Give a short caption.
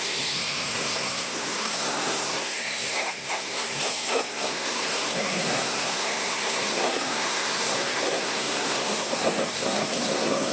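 High-pressure washer jet spraying water onto a foamed car's bodywork to rinse off the foam: a loud, steady hiss of spray whose tone shifts now and then as the jet moves over the panels and the ground.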